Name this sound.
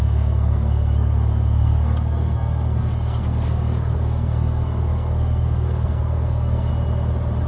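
airplane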